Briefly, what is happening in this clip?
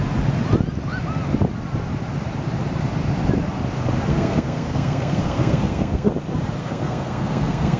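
Ocean surf washing up a flat sandy beach in a steady rush, with wind buffeting the microphone.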